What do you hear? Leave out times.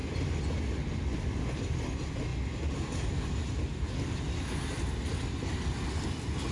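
A long rake of open gondola freight wagons rolling past on the rails as a steady low rumble.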